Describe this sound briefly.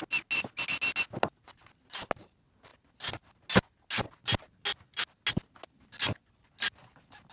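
A choppy series of short clicks and knocks with brief bursts of a cordless drill, as a small pine box is drilled and assembled.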